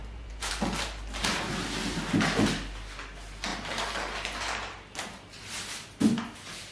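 Crinkling plastic wrapping and soft knocks as groceries and wrapped flower bouquets are handled and set down on a wooden table, with a sharper knock near the end.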